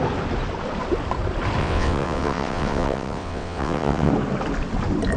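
Wind buffeting the microphone over the steady wash of sea water along a rocky shore.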